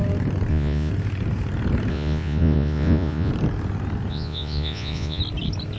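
Steady low rumble, with a small bird singing a quick, high twittering phrase about four and a half seconds in.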